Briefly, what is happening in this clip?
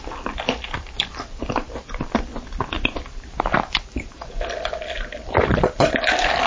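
Close-miked biting and chewing of flaky Portuguese egg tarts (pastel de nata), a dense run of small crisp crunches from the pastry shell.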